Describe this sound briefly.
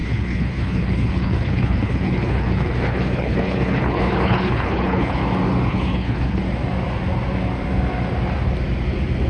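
MD500E helicopter's turbine and rotor running with a steady drone as it flies away after takeoff.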